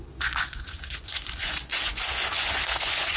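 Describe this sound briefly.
Clear plastic candy and toy wrappers crinkling and tearing in the hands, a dense rustle full of small crackles that comes in several long stretches with quieter gaps between.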